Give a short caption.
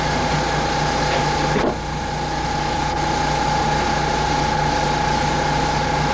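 Airbrush compressor running with a steady hum and hiss.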